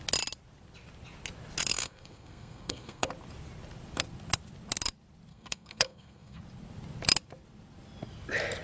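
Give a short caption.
Scattered metallic clicks and clinks with short scraping stretches: a ratchet and deep socket being handled and set on a new oil pressure switch threaded into the engine block, with a few sharp ratchet clicks as it is snugged down.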